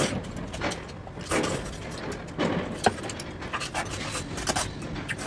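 Close-miked chewing and mouth sounds of someone eating, coming in irregular bursts.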